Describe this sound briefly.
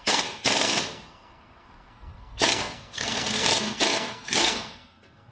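Impact wrench rattling in two rounds of short bursts with a pause between, undoing the 14 mm (9/16) bolts that hold the exhaust pipe's donut flange to the manifold.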